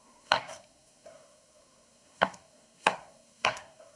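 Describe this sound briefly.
Kitchen knife chopping mushrooms on a wooden cutting board.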